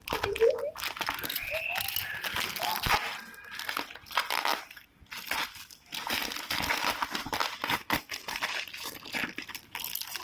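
Plastic packaging crinkling and tearing as a courier bag and its clear plastic wrap are cut open and pulled off a parcel by hand, a dense run of irregular crackles.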